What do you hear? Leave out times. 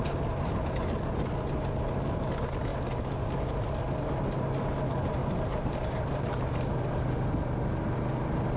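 Honda FourTrax Foreman ATV engine running steadily at trail speed.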